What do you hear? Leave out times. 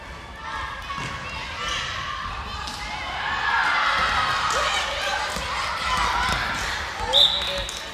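Large sports hall during a children's dodgeball game: many children's voices and shouts echoing through the hall, with a ball bouncing and thudding on the floor.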